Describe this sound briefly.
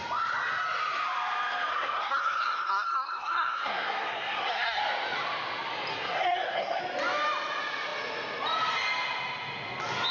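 Indoor volleyball play in a gym: several sharp hits of the ball, with short squeaks and players' voices echoing in the hall.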